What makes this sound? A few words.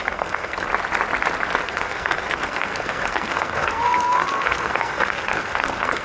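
applause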